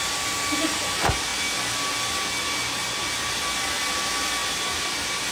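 Hair dryer running steadily: an even rush of air with a faint high motor whine. A single sharp tap about one and a half seconds in.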